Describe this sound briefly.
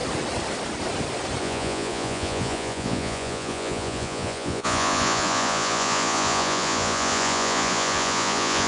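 Waterfall rushing and splashing onto rocks, a steady roar of falling water.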